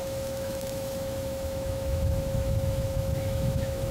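Distant train horn held as one long steady note, with a faint low rumble swelling in the second half.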